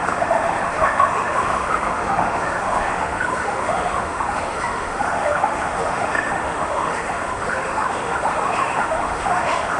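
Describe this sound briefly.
Rushing, flowing water played as a recorded soundscape through a theatre's sound system.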